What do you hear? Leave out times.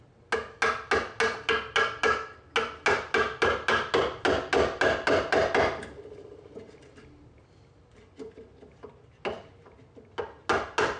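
A small hammer tapping a wood chisel into a wooden model boat hull, chipping the wood out.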